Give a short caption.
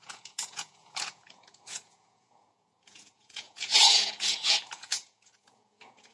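Metallised foil pouch crinkling and rustling under the hands as it is handled and pressed.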